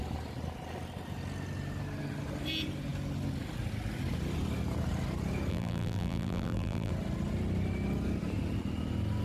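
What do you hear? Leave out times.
Motor vehicle engine running steadily while driving, slowly getting louder.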